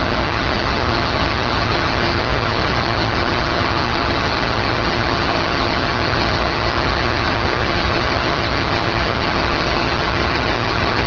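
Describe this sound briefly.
Mercedes-Benz MBE906 inline-six turbo diesel engine idling steadily, with no change in speed.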